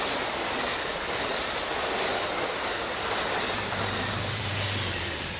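Amtrak Pacific Surfliner passenger train passing at speed: the bi-level cars' wheels rumble on the rails, then the trailing P32-8WH diesel locomotive goes by about three and a half seconds in, its engine hum growing stronger, with a faint high whine that drops in pitch as it passes.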